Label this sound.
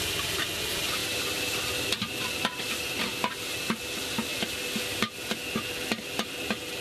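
wok frying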